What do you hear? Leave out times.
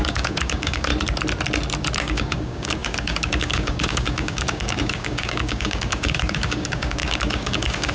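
Redragon Rudra mechanical keyboard with clicky Kailh Box White switches, tape-modded, foam-dampened and with lubed stabilizers, typed on fast and steadily. Each keystroke gives a crisp click.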